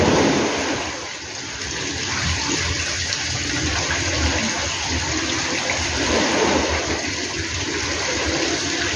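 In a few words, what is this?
ambient noise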